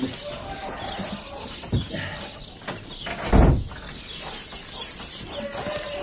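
A wooden door banging shut once, a single loud thump about halfway through, over faint chirping.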